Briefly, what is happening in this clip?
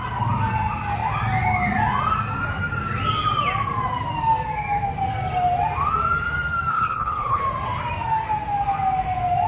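Fire truck siren wailing.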